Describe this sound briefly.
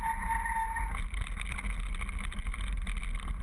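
Mountain bike running fast down a loose gravel track, heard from a camera mounted on the bike: steady tyre rumble and crunch on the gravel with wind buffeting the microphone. A few brief high-pitched tones come and go through the ride.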